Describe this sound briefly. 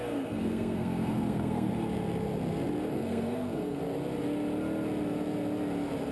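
Onboard sound of a dirt-track race car's engine running hard on hot laps. The pitch holds steady at high revs.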